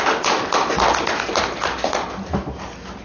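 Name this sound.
applause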